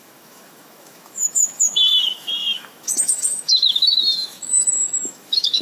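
Asian glossy starlings calling: a run of short, sharp, high-pitched squeaky notes in quick clusters, jumping between a very high pitch and a somewhat lower one, starting about one and a half seconds in.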